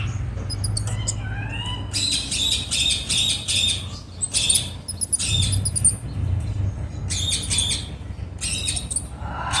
Sound effects > Animals
Zoo - Ambience; Various Parrots and Spider Monkey
Black-handed spider monkey, cockatoo, rose-ringed parakeet, and blue-and-gold macaws can be heard among others. Recorded with an LG Stylus 2022.
aviary, bird, birds, exotic, jungle, macaw, parrot, tropical, zoo